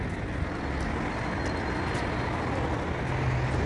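Steady road traffic noise from cars passing on a wide city street, heard from the sidewalk.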